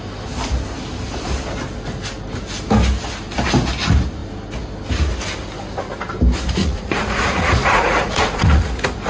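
Handling noise from rummaging in a cardboard box of chair parts: scattered dull knocks and bumps of parts against cardboard and foam, then clear plastic wrapping crinkling from about seven seconds in as a wrapped part is pulled out, with one sharper thump near the end.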